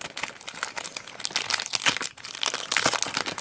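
Foil wrapper of a Pokémon trading card booster pack crinkling and crackling as it is torn open by hand and the cards are pulled out; the crinkling stops shortly before the end.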